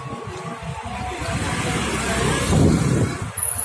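A motor vehicle passing close by, its sound swelling to a peak about three seconds in and then falling away.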